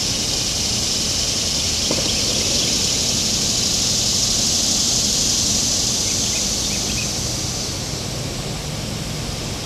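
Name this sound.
cicada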